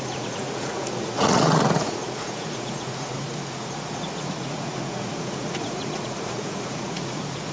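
A filly gives one short snort, a noisy blast under a second long, about one and a half seconds in; otherwise near silence.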